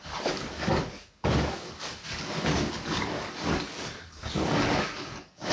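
Handling noise from a large fabric rucksack being moved and closed up: rustling of the material with several sharp knocks and thuds, the strongest about a second in and again near the end.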